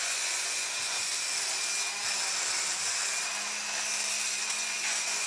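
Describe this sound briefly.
Dremel-driven motorized equine dental float grinding down the teeth of a horse skull: after a few clicks.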